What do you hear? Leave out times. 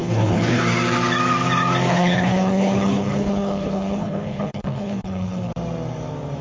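Drag-racing car engines at full throttle: revving hard at the launch and climbing in pitch as they pull away down the quarter-mile strip.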